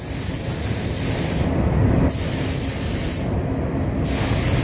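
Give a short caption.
Compressed-air gravity-feed spray gun hissing as it sprays paint, the air cutting off briefly several times as the trigger is released. Underneath runs the steady drone of the spray booth's ventilation.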